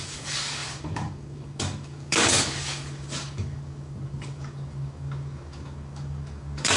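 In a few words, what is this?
nail gun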